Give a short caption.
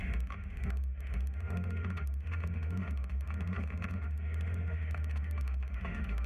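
Trailmaster 150 XRX go-kart's GY6 150cc single-cylinder four-stroke engine running under throttle while driving over dirt. The engine note eases off briefly a few times and picks up again.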